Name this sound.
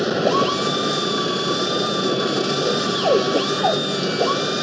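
air tool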